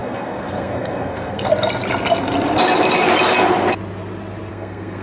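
A red drink poured in a stream into a glass of ice cubes, growing louder as the glass fills and stopping abruptly about three and a half seconds in.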